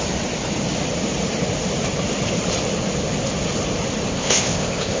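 Fast, turbulent water rushing below a weir's sluice gate, a steady noise, with a short louder burst about four and a half seconds in.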